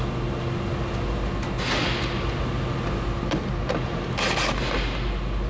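A cordless power tool runs in one short burst about four seconds in, just after two sharp clicks, over a steady workshop hum.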